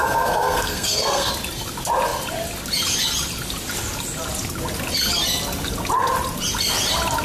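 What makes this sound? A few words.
birds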